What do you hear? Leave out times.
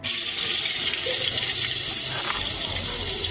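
A hot tempering ladle (tadka) lowered into an earthenware pot of curry.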